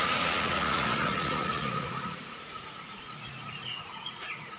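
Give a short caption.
A motor vehicle passing by.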